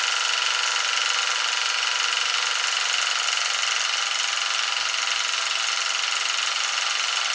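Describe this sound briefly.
Small toy live-steam engine running steadily, a continuous mechanical whirr with a hiss.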